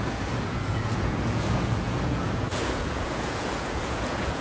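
Passenger boat cruising: a steady low engine hum under a constant wash of water and wind noise.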